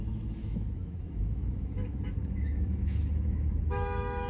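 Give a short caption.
Car horns honking in street traffic over a steady low rumble of road and engine noise.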